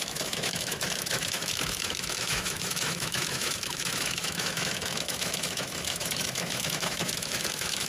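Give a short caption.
Heavy rain mixed with hail pelting a car's roof and windshield: a dense, unbroken patter of impacts, heard from inside the car.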